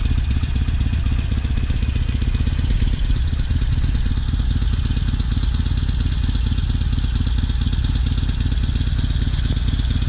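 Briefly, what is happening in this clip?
Harley-Davidson Sportster Iron 883's air-cooled V-twin running steadily at idle.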